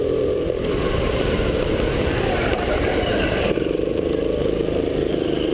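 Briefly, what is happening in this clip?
Racing kart engine heard from the driver's seat, its pitch repeatedly climbing under throttle and dropping off, lap after lap. Several short stretches of harsh scraping noise come where it slows for the turns.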